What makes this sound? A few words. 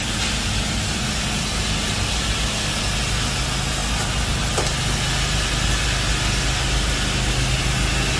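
air compressor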